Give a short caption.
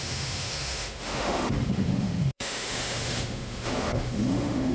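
Carpet-cleaning extraction on a rug: a steady vacuum hiss from the cleaning wand and hose, with spraying and the wand rubbing across the pile.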